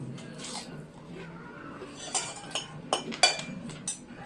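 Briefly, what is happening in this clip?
Mouth sounds of chewing.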